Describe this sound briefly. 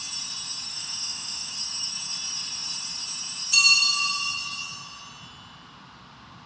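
Altar bell rung at the elevation of the consecrated host.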